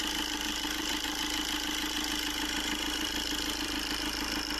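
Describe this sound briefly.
Four-cylinder common-rail diesel engine idling steadily.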